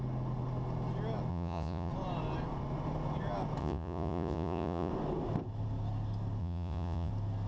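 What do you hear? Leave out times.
Hawker 800SP business jet's twin turbofan engines at takeoff power, heard from inside the cockpit, over the rumble of the takeoff roll.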